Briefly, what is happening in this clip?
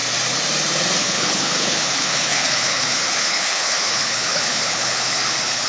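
Chevrolet K5 Blazer engine revving up and down in repeated surges as the truck ploughs through a mud pit.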